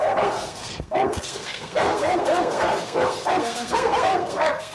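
Rottweilers whining and barking with high yelps, a loud continuous clamour of overlapping dog voices.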